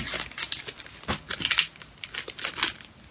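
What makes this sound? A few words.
plastic packaging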